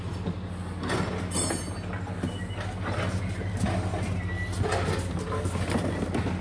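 An engine running steadily with a low hum, with irregular knocks and clatter of work over it, several of them about a second apart.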